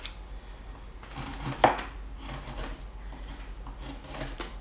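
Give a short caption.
Wood being whittled with a carving knife: many short cutting and scraping strokes at an uneven pace, a few sharper and louder than the rest.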